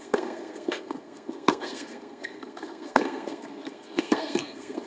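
Tennis ball bounced on a hard court by the server before her serve: several sharp knocks, unevenly spaced, some half a second to a second apart and two close together near the end.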